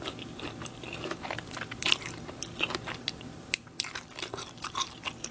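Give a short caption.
Close-miked eating sounds of glass noodles (japchae) being chewed: wet chewing and lip smacking with many sharp, irregular mouth clicks, over a faint steady hum.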